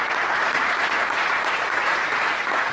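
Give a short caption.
Audience applauding.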